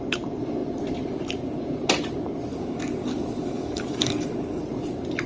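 A person chewing a snack with the mouth closed, with short sharp crunches or clicks about once a second, the loudest about two seconds in, over a steady low hum.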